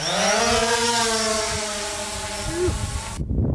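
DJI Phantom quadcopter's propellers spinning up to a rising buzzing whine as it takes off, then holding a steady pitch. The sound cuts off suddenly near the end.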